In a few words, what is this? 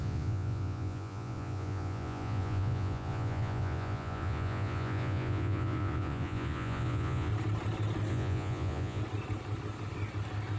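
truck engine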